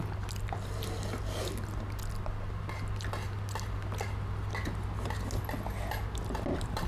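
Chewing of crispy fried chicken close to a clip-on microphone, with small clicks and crackles from fingers picking chicken and rice off plastic plates. A sharper knock about six and a half seconds in, and a steady low hum underneath.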